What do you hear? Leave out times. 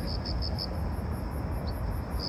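Insects chirping faintly in short pulsed trills.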